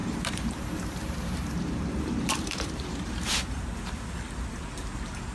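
Hands working potting soil and leaves around a croton in a planter: a few short crackles and rustles over a low, steady background rumble.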